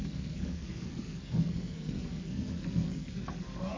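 Opera orchestra in an old live recording playing a loud, low, rumbling passage, with heavier drum strokes about one and a half seconds in and again about three seconds in. Choral voices begin to enter near the end.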